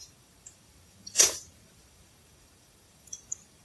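A single short, sharp click about one and a half seconds in, with near silence around it and two faint ticks near the end.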